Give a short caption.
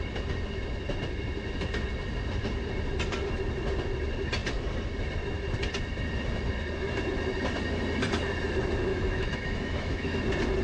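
Railroad motorcar running along the track: a steady engine drone and wheel rumble with a constant hum, and the wheels clicking now and then over rail joints.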